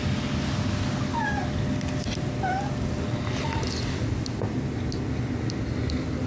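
Very young kittens mewing: three short, thin mews, each dropping in pitch, about one, two and a half and three and a half seconds in. A few faint light ticks fall between them.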